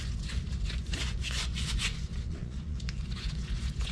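Rustling, crunching scrapes of damp shredded cardboard mixed with turkey tail sawdust spawn, scooped and pressed by gloved hands around a plastic flower-pot mould. A steady low hum runs underneath.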